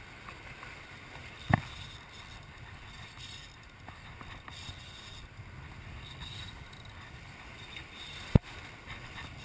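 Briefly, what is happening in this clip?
Wind rumbling on the microphone over surf washing against jetty rocks.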